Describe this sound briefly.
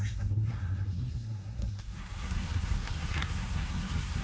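RAM pickup truck rolling slowly down a steep slope, heard from a camera mounted on the outside of the truck: a steady low engine and tyre rumble with an even hiss over it.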